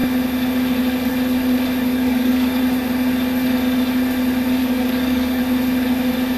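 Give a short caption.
Data General MV/3200 minicomputer running with a steady hum during the AOS/VS II boot.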